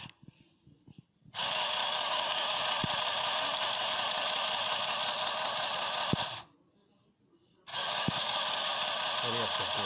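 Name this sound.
sewing machine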